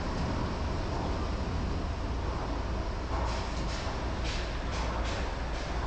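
Shonan Monorail suspended car running through a tunnel: a steady rumble with a hissing noise, and a quick run of short sharp clicks about halfway through.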